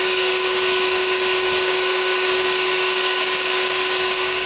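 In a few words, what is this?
electric motor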